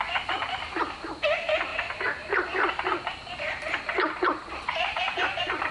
富陽自然生態公園, Taipei City, Taiwan - Frogs chirping
In the park, Frog sound, Ecological pool
Zoom H2n MS+XY